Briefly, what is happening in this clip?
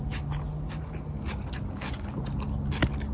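A person chewing and biting crunchy food close to the microphone, with many small sharp crunches and mouth clicks.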